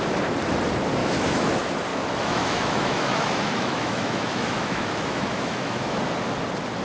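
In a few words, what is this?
ocean waves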